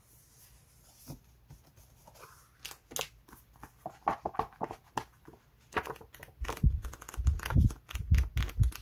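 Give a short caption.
Paper label-sticker sheets being handled and shuffled, and the pages of a label pad flipped.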